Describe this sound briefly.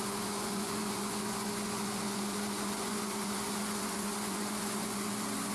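Steady, fairly faint hiss of water falling as a curtain of droplets from a Tsunami water screen, with a steady low hum underneath.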